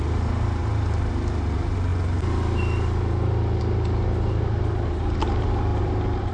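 Motor scooter riding along, its engine running steadily: a loud, even, low-pitched drone.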